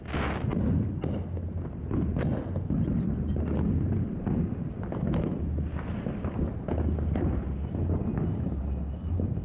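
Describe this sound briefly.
Fireworks and firecrackers going off all around, an irregular string of sharp bangs and pops, some echoing, with a low hum coming and going underneath.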